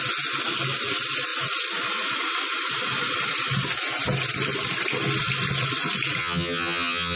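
Bathroom sink tap running steadily, the stream splashing over a plastic toner waste bin being rinsed under it and draining into the basin.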